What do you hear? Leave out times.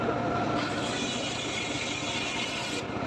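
Homemade bench circular saw ripping old teak into thin battens: a steady rasping cut through the wood. There are several short lulls where the upper part of the noise drops away.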